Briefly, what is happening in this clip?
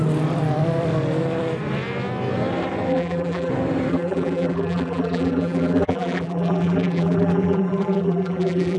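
Several Volkswagen Beetle autocross cars racing together, their engines overlapping and rising and falling in pitch as they accelerate and lift off.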